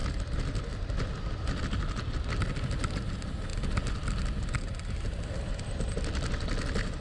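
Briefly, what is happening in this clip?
Gravel bike rolling steadily over loose gravel: a constant crunch and patter of tyres on small stones with many small clicks and rattles, over a deep, steady rumble.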